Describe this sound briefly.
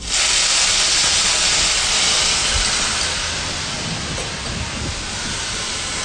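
Soy sauce hitting a hot stainless-steel frying pan of sautéed squash and onion.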